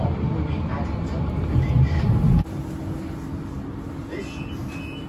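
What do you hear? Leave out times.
Croydon Tramlink tram heard from inside the car.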